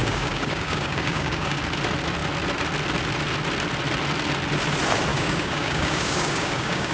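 Steady rain, heard from inside a car.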